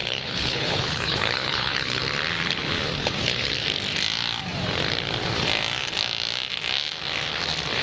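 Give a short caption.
Several racing quad engines running and revving around a dirt track, a continuous mass of engine noise that swells and eases as the riders accelerate and pass.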